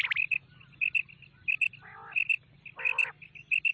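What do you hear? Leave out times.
Common quail calling over and over: many short, sharp high notes, often in quick runs of two or three, with calls overlapping.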